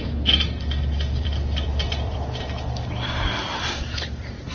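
Light clicks and rattles of small driveshaft bracket bolts and brackets handled in gloved hands, over a steady low hum, with a short hissing rustle a little after three seconds in.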